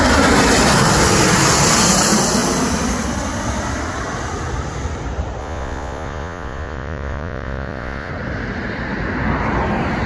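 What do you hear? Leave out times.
American Eagle Embraer 145 regional jet on final approach.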